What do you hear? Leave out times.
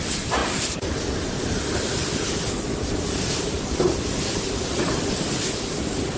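Spray gun hissing as it sprays wood finish onto a wooden column casing, the hiss rising and dipping with the passes.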